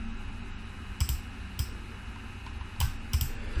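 Four short, sharp clicks at uneven spacing from a computer being worked, heard over faint room noise.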